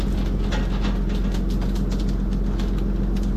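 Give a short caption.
A fishing vessel's engine running with a steady low drone.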